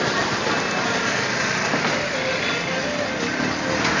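Busy street background: a steady din of road traffic, with one sharp knock about two seconds in.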